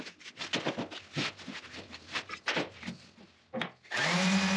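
Knocks and clatter as a cast-iron jointer fence part is picked up and handled, then near the end an electric random orbit sander switches on and runs steadily.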